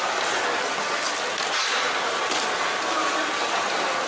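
Cab door of a Yanmar combine harvester being shut: a brief rustle, then one sharp latch click about two and a half seconds in, over steady background noise.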